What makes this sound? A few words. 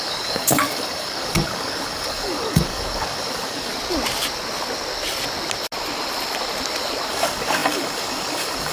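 forest ambience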